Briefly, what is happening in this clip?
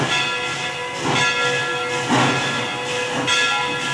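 Steam locomotive Central Railroad of New Jersey #113 approaching slowly: steam hissing.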